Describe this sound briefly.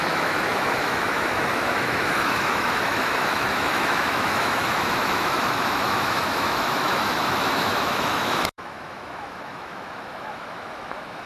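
Whitewater cascade rushing over rocks, a loud steady wash of water.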